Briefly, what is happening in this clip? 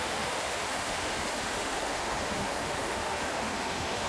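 ED4M DC electric multiple unit passing at speed.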